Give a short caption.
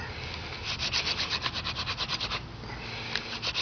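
Hand-drill friction fire: a dog fennel spindle spun back and forth between the palms, grinding into a dog fennel hearth board with a dry rasping.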